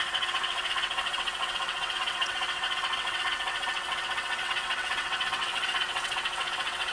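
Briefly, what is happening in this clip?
Bowser HO scale diesel switcher's sound decoder playing a steady diesel engine sound through the model's small speaker as the locomotive pulls covered hoppers slowly along the track.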